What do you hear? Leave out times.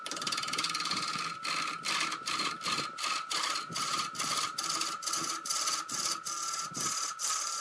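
Electric wood lathe running with a hand-held gouge cutting into a spinning wood blank.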